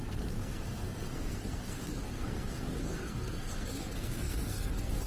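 Street traffic on a rain-wet road: cars passing close with engine and tyre noise, the low rumble growing louder near the end.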